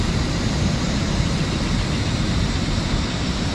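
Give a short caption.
Portable butane camping stove burner hissing steadily under a pot of coffee.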